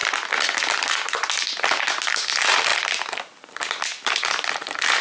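Crinkling of a silvery anti-static shielding bag holding a Raspberry Pi board, handled and worked at by the fingers: a dense run of crackles that lets up briefly about three and a half seconds in, then starts again.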